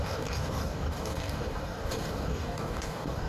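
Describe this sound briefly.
Small raw dough balls for mutton chakkoli dropped a few at a time into simmering masala, making scattered light ticks and soft plops over a low steady hum.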